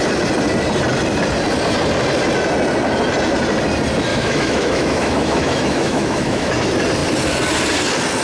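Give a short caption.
Freight cars of a Norfolk Southern mixed freight train passing close at speed: a steady, loud noise of steel wheels running on the rails, with a faint wavering high-pitched ringing above it.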